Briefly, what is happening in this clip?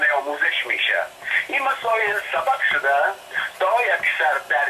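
A man talking continuously in an interview; the voice sounds thin, with no bass or top, like a telephone or call line.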